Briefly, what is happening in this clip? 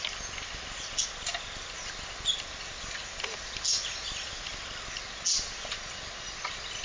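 Near-quiet outdoor background with scattered short, high-pitched ticks and brief chirps.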